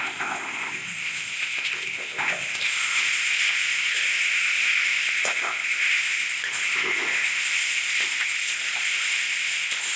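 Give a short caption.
Shredded boiled chicken and chopped vegetables sizzling in hot oil in a kadai while being stirred, with the stirring utensil scraping and knocking against the pan now and then.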